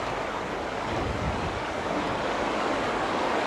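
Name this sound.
waves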